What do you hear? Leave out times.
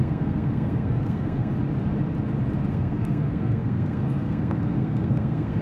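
Steady airliner cabin noise inside an Airbus A350 on approach: the Rolls-Royce Trent XWB turbofans and air rushing past the fuselage make a deep, even rumble with a faint steady whine above it.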